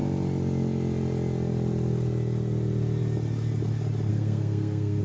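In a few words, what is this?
motorcycle exhaust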